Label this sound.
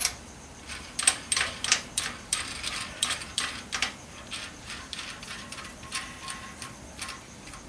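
metal tools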